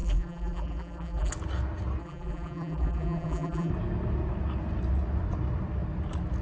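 A person eating instant cup noodles, slurping strands in and chewing, with a few short clicks, over a steady low rumble.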